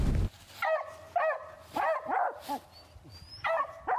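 Cur dogs barking at the foot of a tree, the bark of dogs that have treed a squirrel: about eight short, faint barks, a run of four or five, a pause, then three more.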